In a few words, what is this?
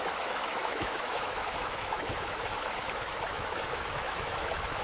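running water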